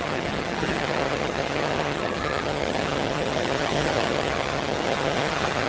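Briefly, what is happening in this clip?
Ocean surf breaking and washing up on a sandy beach in a steady rush that swells and ebbs, with wind rumbling on the microphone.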